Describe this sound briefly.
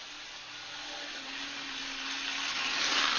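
Model train locomotive running on plastic track: a steady hum of its small electric motor with rolling wheel noise.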